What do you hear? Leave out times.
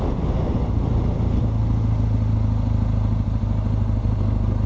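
BMW R1200 GS Adventure's flat-twin boxer engine running steadily at road speed while the motorcycle is ridden.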